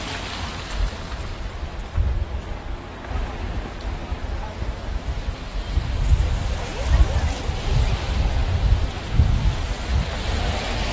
Soundscapes > Urban
cars on the street